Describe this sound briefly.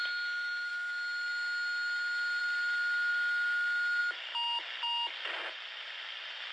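Fire dispatch alert tone over a radio.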